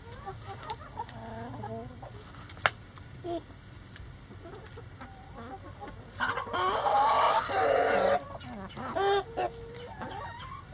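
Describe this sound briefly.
A flock of backyard chickens, hens and roosters together, clucking and calling on and off as they peck at hanging cabbage.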